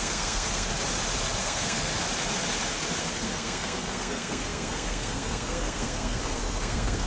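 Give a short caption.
Narrow waterfall splashing down a rock face into a shallow rocky pool: a steady, even rush of falling water.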